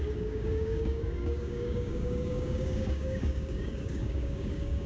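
Oigawa Railway train running by close, with a heavy low rumble and a steady whine that slowly rises in pitch as it picks up speed, and a few faint clacks of wheels over rail joints.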